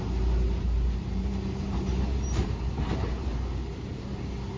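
Street traffic: cars driving past close by, the loudest pass about a second in, over a steady engine hum. A few sharp clanks come in the middle.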